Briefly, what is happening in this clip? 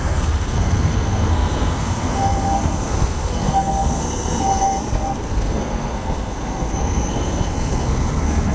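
Siemens Combino low-floor tram rolling past close by on curved track: a steady low rumble of the wheels and running gear, with thin high squealing tones from the wheels on the curve.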